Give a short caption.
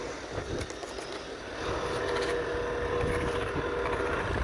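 Snow being scraped and wiped off a car's headlight, bumper and number plate by hand, with scattered scuffs and clicks, over a car engine running steadily.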